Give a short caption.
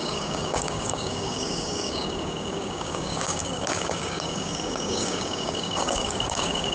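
Irregular soft crunching footsteps on a wood-chip garden path, with a thin, steady high-pitched insect drone behind them.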